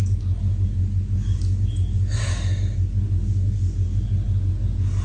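A steady low hum, with a short soft breath about two seconds in.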